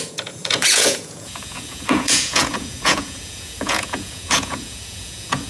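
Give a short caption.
Socket ratchet clicking in short bursts, mixed with knocks on the plastic blower housing, as its bolts are run down.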